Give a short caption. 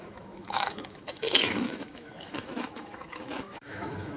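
Close-up mouth sounds of crisp fuchka (pani puri) shells, dunked in tamarind water, being bitten, crunched and chewed in a run of irregular sharp crackles.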